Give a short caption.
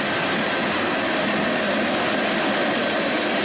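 Union Pacific freight train's cars rolling past: a steady rumble and rattle of wheels on the rails, with a few steady high tones over it.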